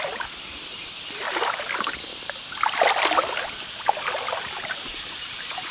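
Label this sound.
creek water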